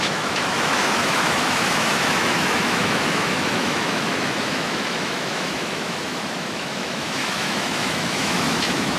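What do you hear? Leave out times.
Surf breaking on a shingle beach.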